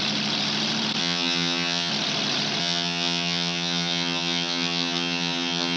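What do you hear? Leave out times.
Dragster engine running loudly at a steady idle.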